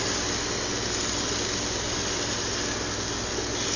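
Shrimp sizzling on the hot grill grate of a Ninja Foodi air fryer as they are turned over: a faint, steady hiss with a low hum underneath.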